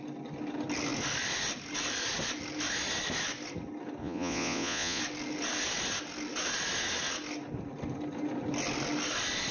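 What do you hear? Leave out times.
Drill press motor running with a steady hum while its cylindrical core bit (hole saw) cuts a round disc out of a fossil giant clam shell blank.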